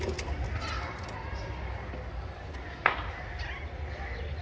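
Outdoor residential ambience: a steady low rumble with faint distant voices and scattered calls, a few light clicks near the start, and one sharp click about three seconds in.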